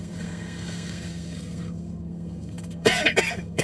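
A man coughing several times in quick succession about three seconds in, over a steady low hum inside the car.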